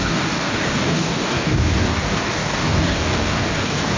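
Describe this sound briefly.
Loud, steady rushing noise of a flash-flood torrent under heavy rain.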